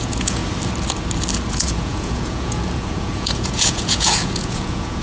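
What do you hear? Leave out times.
Paper cupcake liner crinkling and tearing as fingers peel it away from a crumble-topped cupcake.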